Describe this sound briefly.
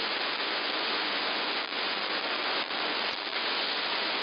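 Steady hiss and static from an AM receiver tuned to CB channel 11 (27.085 MHz), cut off above about 5 kHz by the receiver's filter, with no voice coming through.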